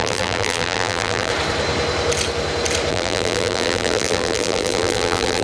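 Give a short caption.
Western Pacific 918-D, an EMD F7A diesel locomotive, approaching at the head of a freight train, its engine drone growing steadily louder as it nears. Wheels click over the rail joints.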